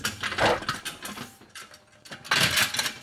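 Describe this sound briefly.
Harbor Freight Haul-Master arched aluminum and steel folding loading ramp clanking and rattling as it is folded over at its hinge, its bolts not yet tightened so the parts are loose.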